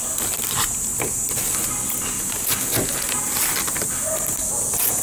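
Paper McDonald's fries packet crinkling and rustling in short scattered bursts as fries are picked out of it, over a steady high-pitched hiss.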